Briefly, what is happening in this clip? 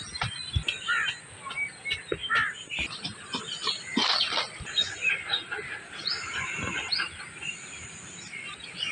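Short-handled hoe chopping into dry, stony soil.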